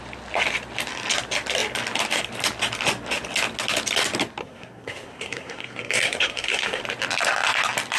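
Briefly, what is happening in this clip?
Toy packaging being worked open by hand and with scissors: an irregular run of crinkling, clicks and scrapes.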